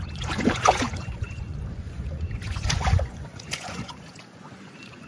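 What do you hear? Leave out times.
Shallow river water sloshing and splashing as a released steelhead swims off.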